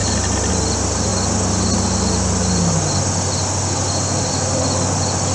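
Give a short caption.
Steady chorus of crickets and other insects.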